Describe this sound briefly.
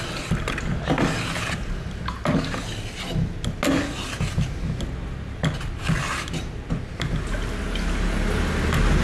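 Wooden stick stirring liquid glaze in a metal pail: sloshing, with irregular knocks of the stick against the pail.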